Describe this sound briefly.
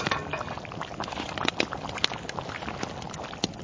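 Beaver stew in a cast-iron pot over a campfire being stirred with a wooden spoon: liquid sloshing and bubbling, with scattered sharp clicks and pops throughout.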